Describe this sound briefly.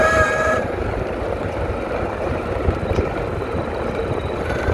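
SYL-08 V3 electric mountainboard's motors whining over a steady rumble of wheels and wind.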